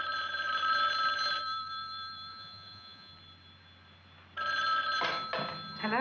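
Telephone bell ringing twice: the first ring fades out over a couple of seconds, and the second ring is cut short by two sharp clicks about five seconds in.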